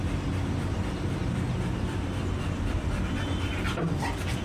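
German shepherd jumping down from a woven cot, with one brief sound sliding downward in pitch about four seconds in, over a steady low background hum.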